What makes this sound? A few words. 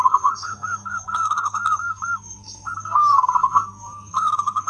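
zebra dove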